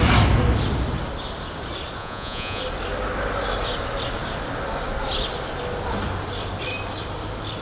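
The low rumbling tail of a whoosh transition effect fades out in the first second, giving way to outdoor ambience with birds chirping in short, scattered calls.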